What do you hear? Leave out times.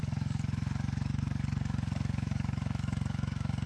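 Honda 300 ATV's single-cylinder engine running at a steady throttle as it pushes through deep mud and water.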